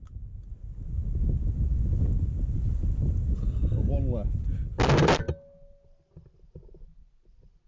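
Low rumble of wind on the microphone, then one loud shotgun shot a little after four and a half seconds in, with a brief ring after it.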